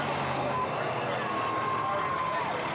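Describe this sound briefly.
A pack of Bomber-class stock cars racing on the oval, their engines running together in a steady mixed drone, with voices in the grandstand over it.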